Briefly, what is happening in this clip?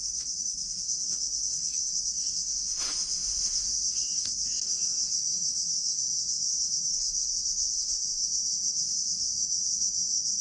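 Steady high-pitched chorus of insects from the mangrove trees.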